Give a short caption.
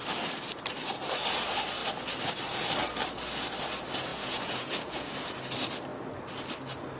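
Rustling and light scraping of hands handling a paper oil filter cartridge and a cloth shop towel in the engine bay.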